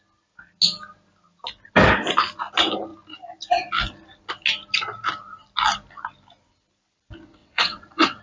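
Close-up chewing and mouth smacking of people eating grilled octopus, a run of short wet clicks and crackles with a louder smack about one and a half seconds in.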